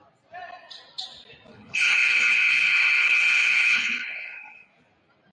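Gymnasium scoreboard buzzer sounding as the game clock hits zero, marking the end of the period: one loud, steady horn note starting about two seconds in, held for about two seconds, then trailing off.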